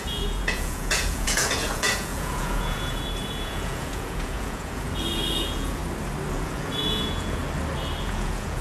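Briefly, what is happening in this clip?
Butter sizzling as it melts in a wide aluminium pan over a gas flame.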